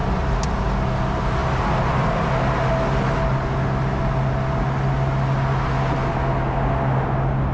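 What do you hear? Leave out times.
Hummer H1 cruising at freeway speed with the top down: a steady low engine drone under wind and road noise.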